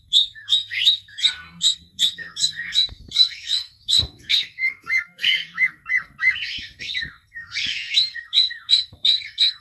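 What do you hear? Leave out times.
Cockatiel singing.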